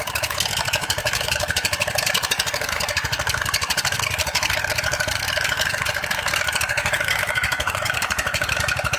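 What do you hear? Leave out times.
Several single-cylinder 'dompeng' diesel engines on a sand-mining raft running steadily, driving the suction pump that draws sand up from the riverbed.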